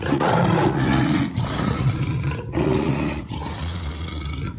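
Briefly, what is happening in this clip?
Lion roaring: a run of deep roars, one after another.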